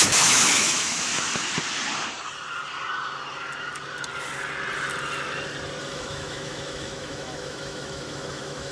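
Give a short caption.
An anti-tank missile fired from a Humvee's roof launcher.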